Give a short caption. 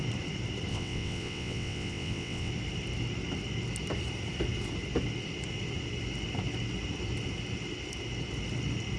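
Crickets chirring steadily in a faint night chorus, with a few sharp pops from the wood fire crackling.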